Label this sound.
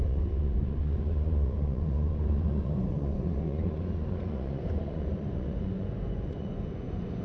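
traffic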